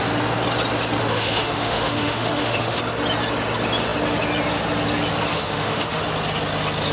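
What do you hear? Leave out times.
Diesel engine of heavy earthmoving machinery running steadily.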